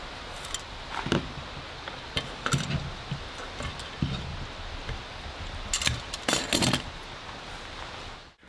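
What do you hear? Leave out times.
Light clinks and knocks of a metal bowl and a wooden cutting board being handled as cut octopus pieces are moved into the bowl.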